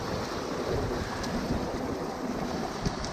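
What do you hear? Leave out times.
Rushing water of a swollen, fast river, with water running over the riffles of a gold dredge's sluice box. Wind buffets the microphone now and then.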